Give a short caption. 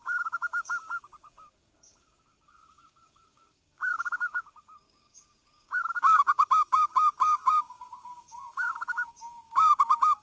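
Zebra dove singing: several loud phrases of rapid, staccato cooing notes, with softer, lower coos between them.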